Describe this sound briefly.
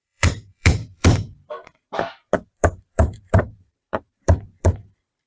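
A hammer striking a metal drift bar held in a hydraulic cylinder gland: about twenty sharp metal blows in quick bursts of three to five, with two short pauses.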